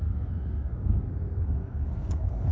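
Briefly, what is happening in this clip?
Steady low outdoor rumble with no clear single source, running without a break under a few faint ticks.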